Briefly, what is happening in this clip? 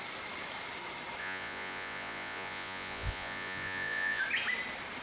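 Steady high-pitched insect chorus, with a few brief bird chirps and some faint low thumps.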